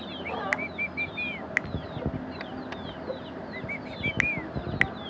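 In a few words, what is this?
rooster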